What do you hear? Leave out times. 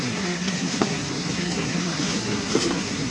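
Steady background noise: a continuous rushing sound with a low steady hum underneath, and no distinct knocks or clicks.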